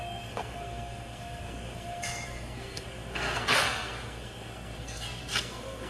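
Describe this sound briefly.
Steady low hum of a restaurant dining room.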